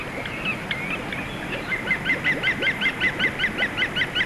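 Green woodpecker calling: scattered short notes, then from about one and a half seconds in its laughing 'yaffle', a fast even series of about seven short notes a second.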